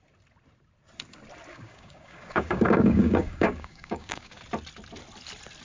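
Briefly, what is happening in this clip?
Water lapping and sloshing around small outrigger boats, with scattered light knocks.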